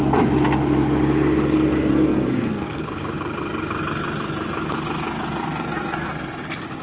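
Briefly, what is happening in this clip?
Bobcat mini excavator's diesel engine running steadily, with scattered metallic clanks.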